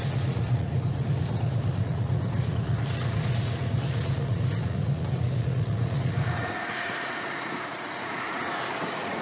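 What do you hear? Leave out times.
Diesel-electric freight locomotives running close by with a heavy, steady low engine rumble.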